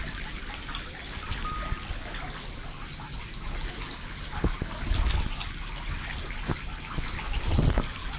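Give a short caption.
Steady noise like trickling water, with a few dull thumps.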